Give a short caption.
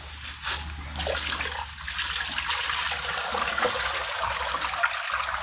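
Water splashing and trickling as hands scoop through a plastic basin of water, with water spilling over its rim and running across a concrete floor, an irregular patter of small splashes throughout.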